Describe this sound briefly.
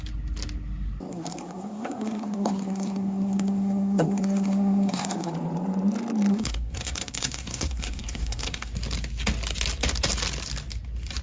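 Clear plastic shrink-wrap crinkling and tearing as hands peel it off boxed manga sets, with light knocks of the cardboard boxes being handled.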